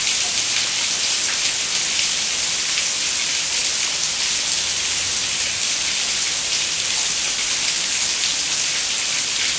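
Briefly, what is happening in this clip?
Heavy rain falling steadily: an even hiss of countless drops.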